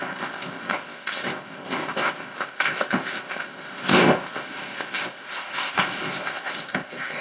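Scissors cutting through packing tape and the cardboard of a box, with irregular snips, scrapes and cardboard rustles, and one much louder sharp snap about three and a half seconds in.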